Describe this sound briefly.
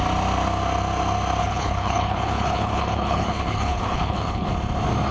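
Mud Buddy Sport V 44 hp surface-drive mud motor idling with a fast, even pulse.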